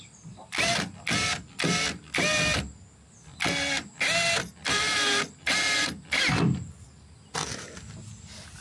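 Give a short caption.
Cordless drill-driver motor whining in about nine short bursts, a screw driven through the plastic sheet into the metal frame.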